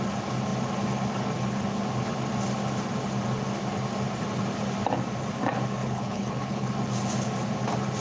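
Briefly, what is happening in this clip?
A steady mechanical hum, as of a fan or small motor running.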